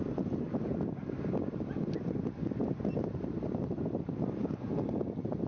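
Wind buffeting the camera microphone: a steady low, crackling rumble.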